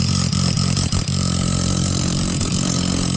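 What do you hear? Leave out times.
Powered rod-driving hammer running steadily as it hammers a copper ground rod into the ground. The sound is in several takes that change abruptly a few times.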